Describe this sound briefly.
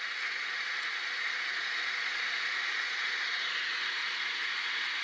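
AM car radio receiving 2-metre FM amateur traffic through a homebrew converter: a steady hiss through the speaker, slowly growing louder while the dial is retuned.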